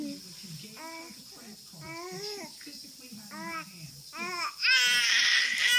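A baby girl babbling in a string of short, pitched coos, then about four and a half seconds in breaking into a loud, high scream.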